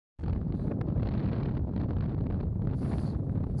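Wind buffeting the microphone: a loud, low rumble that starts abruptly about half a second in and runs on unbroken.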